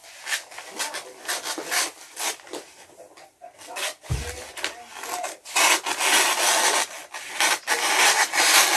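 Scissors cutting through wrapping paper, with the paper rustling: short snips and crinkles at first, then a long stretch of steady cutting from about five and a half seconds in. A brief low thump about three and a half seconds in.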